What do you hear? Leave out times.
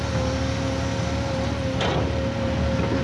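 Caterpillar 340D2 L hydraulic excavator's diesel engine running steadily under working load, with a steady, slightly wavering whine over it. A few sharp knocks stand out.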